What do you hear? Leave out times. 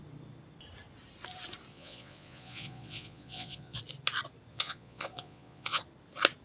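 Stone pestle knocking and scraping in a stone mortar (ulekan and cobek) as grated raw young coconut is mashed into ground chilli spice paste.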